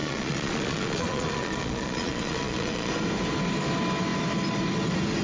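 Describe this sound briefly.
Union Pacific passenger train's streamlined passenger cars rolling past, a steady loud rumble of wheels on rail.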